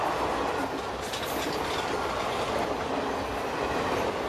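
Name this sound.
train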